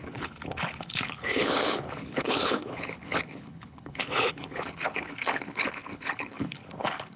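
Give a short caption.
Close-miked eating of chewy, sauced cold noodles: several loud slurps of noodles, with wet chewing and lip-smacking between them.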